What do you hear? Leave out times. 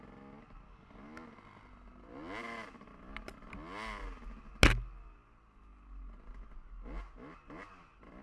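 Dirt bike engine revving up and down as the rider works the throttle and gears on a trail.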